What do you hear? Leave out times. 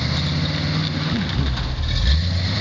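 Lifted pickup truck's engine running under light throttle.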